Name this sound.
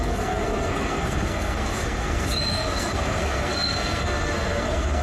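metro train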